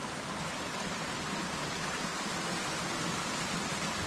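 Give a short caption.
Waterfall running at low flow: a steady rushing hiss of falling and splashing water.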